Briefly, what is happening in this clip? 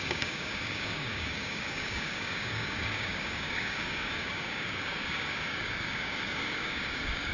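Steady rushing roar of a whitewater waterfall pouring over rock ledges into a plunge pool.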